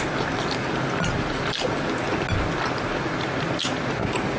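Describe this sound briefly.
A man chewing and eating close to the microphone, mouthfuls of kimchi stew with pieces of pork rib.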